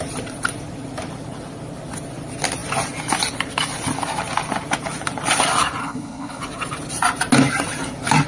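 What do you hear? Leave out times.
Hands handling packaging: scattered crinkles, taps and rustles of plastic bag and cardboard box.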